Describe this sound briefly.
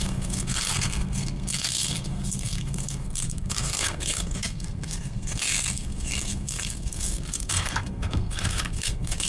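Hands crushing dried homemade chalk pieces, cornstarch and calcium-carbonate chalk mixed with crumbled dried leaves, in a plastic tub.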